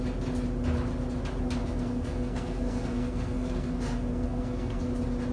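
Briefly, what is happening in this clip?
Fishing vessel's machinery humming steadily at a constant pitch, with scattered sharp knocks and clatter from the pole-and-line fishing on deck.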